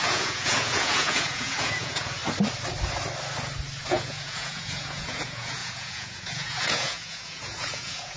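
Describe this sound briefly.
Asian elephant feeding on grass and leafy branches: rustling foliage, with several sharp snaps of stems.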